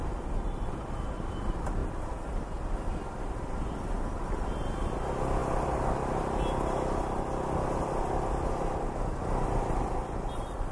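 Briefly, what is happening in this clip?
Wind buffeting the microphone over the running single-cylinder engine of a Benelli TRK 251 motorcycle as it rides along a highway and slows down.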